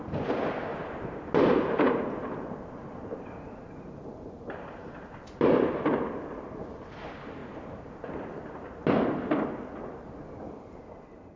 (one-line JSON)
{"title": "Berlin Bürknerstr., backyard window - new years eve", "date": "2009-12-31 23:30:00", "description": "new years eve, fireworks 30 min before midnight, snowing", "latitude": "52.49", "longitude": "13.42", "altitude": "45", "timezone": "Europe/Berlin"}